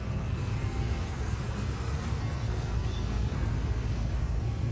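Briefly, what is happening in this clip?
Roadside traffic.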